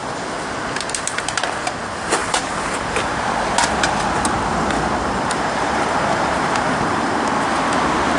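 Steady road-traffic noise that slowly grows louder, with a run of sharp clicks and knocks between about a half and three and a half seconds in.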